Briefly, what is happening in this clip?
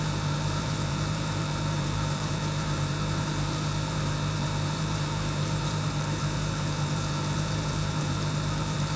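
Steady electrical hum over a constant hiss, from an aquarium air pump running.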